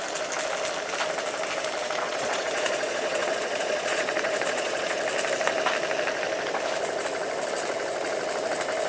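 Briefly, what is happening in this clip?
Clevedon Steam miniature steam engine running fast on steam: a rapid, even mechanical beat with hissing steam, which is leaking past the piston rod.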